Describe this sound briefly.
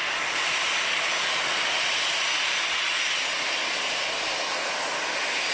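Jet engines of a Citilink Airbus A320 running at taxi idle: a loud, steady roar.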